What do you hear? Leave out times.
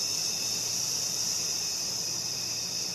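A person breathing out one long, steady hissing "sss" through the teeth: the Taoist lung healing sound, held as a single slow exhale.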